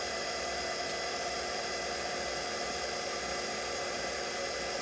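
Mini lathe running at a steady speed with its motor whine, a flat file held against the spinning bushing to chamfer its edge. The sound stays even throughout.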